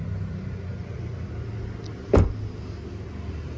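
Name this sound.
car door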